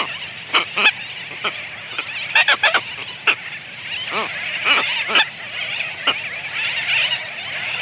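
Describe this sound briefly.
A pair of red-tailed tropicbirds giving greeting calls at their nest, close up: many short, loud calls at irregular intervals. Behind them runs the steady, dense calling of a sooty tern colony.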